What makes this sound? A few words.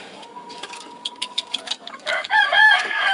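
rooster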